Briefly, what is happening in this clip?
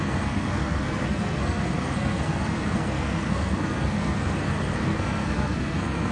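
Steady rumble of airflow and engine noise inside an aircraft's cockpit in flight, heaviest in the low range.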